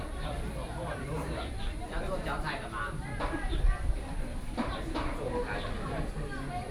Liyu Lake, Shoufeng Township - Tourists
At the lake, Tourists, Yacht region, Birdsong, Hot weather